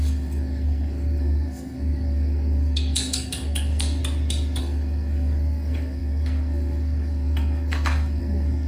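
Scattered light clicks and taps of a small knife peeling and slicing a mango and setting the slices on plastic trays, over a steady low hum. A quick run of taps comes about two and a half to three and a half seconds in.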